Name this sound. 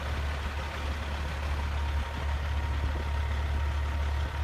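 truck engine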